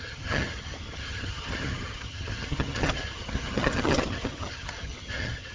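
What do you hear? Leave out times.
A mountain bike rolling down a dirt singletrack: steady tyre and trail noise, with irregular knocks and rattles as the bike hits bumps.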